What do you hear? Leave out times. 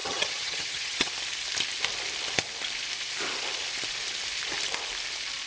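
Shrimp and chunks of fish sizzling in hot oil in a frying pan on high heat, with a steady crackling hiss and scattered clicks of the wooden spatula.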